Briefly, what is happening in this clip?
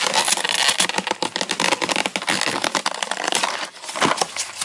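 Packaging of a Pokémon trading card theme deck being torn open and crinkled: a long run of dense tearing and crackling.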